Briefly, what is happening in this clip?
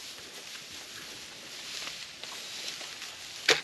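Beef cattle herd in a pasture over a steady rustling background.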